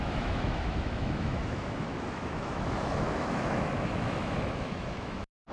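Surf breaking and washing up a sandy beach, with wind buffeting the microphone; the sound cuts out for a moment near the end.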